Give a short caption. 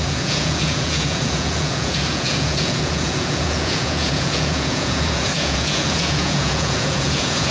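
Diesel-electric locomotive approaching with a train: a steady low engine rumble with an even throb, and scattered clicks from the wheels and rails.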